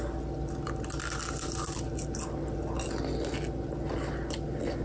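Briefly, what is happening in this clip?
Close chewing and crunching of a piece of breaded fried chicken, with many small irregular crackles, over a steady low hum.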